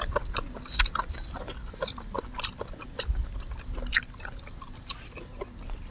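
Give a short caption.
Two people chewing and slurping spicy instant noodles close to clip-on microphones: an irregular string of short, wet mouth clicks and smacks.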